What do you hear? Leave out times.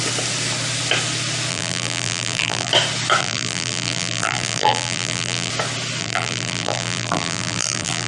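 Raw rice being poured from a bowl into sautéed onion, bell pepper and tomato in an aluminium pot and stirred with a wooden spoon.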